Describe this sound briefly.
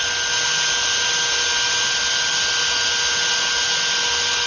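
DeWalt 611 compact router running at high speed on a CNC machine, a steady whine mixed with the noise of a small end mill cutting aluminium plate.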